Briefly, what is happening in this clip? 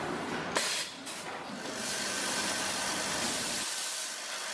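Linear weigher packing machine running.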